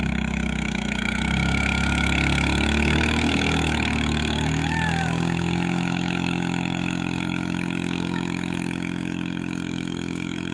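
Racing outrigger boat's engine running at speed as the boat passes, a steady loud engine note that eases slightly as it moves away.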